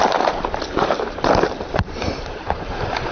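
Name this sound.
tackle box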